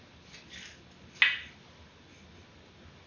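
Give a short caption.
An egg tapped and cracked against a glass baking dish: a few light clicks.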